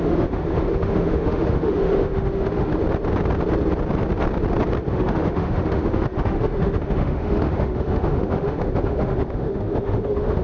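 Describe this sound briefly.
1999 Mazda Miata's 1.8-litre four-cylinder engine accelerating on track.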